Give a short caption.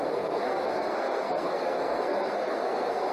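Shallow river water rushing steadily over rocks and through a Keene sluice box set in the current.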